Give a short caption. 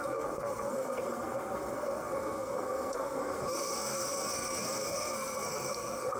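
Muffled underwater sound of scuba breathing: a steady bubbling hiss from regulators and exhaled bubbles.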